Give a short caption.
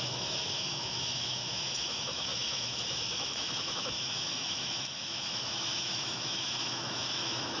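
A steady chorus of night insects trilling in an even pulse.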